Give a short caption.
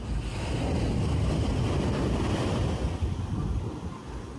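Pacific Ocean surf breaking and washing up on a sandy beach, a continuous rush that eases briefly a few times between waves.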